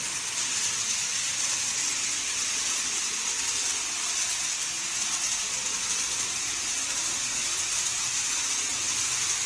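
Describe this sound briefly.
N gauge model train running along the track: a steady, hissing whir.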